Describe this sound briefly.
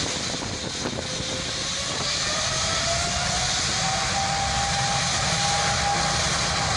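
Boeing 777's twin jet engines at takeoff power during the takeoff roll: a steady jet rush, slowly growing louder.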